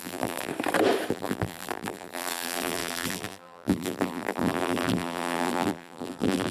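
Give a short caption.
Cardboard shipping case of shrink-wrapped trading-card boxes being cut open, turned over and lifted off the boxes: repeated bursts of cardboard scraping and plastic-wrap rustling, with a few sharp knocks.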